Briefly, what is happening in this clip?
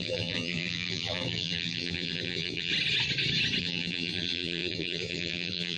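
Steady, dense chorus of high-pitched chirping calls, with faint low voices now and then.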